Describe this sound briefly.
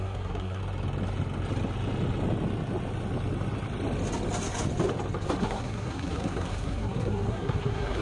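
John Deere 5050 D tractor's three-cylinder diesel engine running under load as it pulls a trolley heaped with earth.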